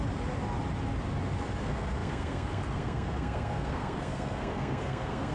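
Steady city traffic noise with a low rumble, with no single event standing out.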